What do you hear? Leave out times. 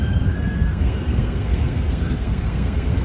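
Outdoor background noise: a steady low rumble that swells several times.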